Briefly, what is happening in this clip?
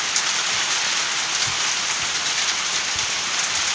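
Steady rain falling on trees, leaves and bare dirt ground: an even, continuous hiss with scattered drop ticks.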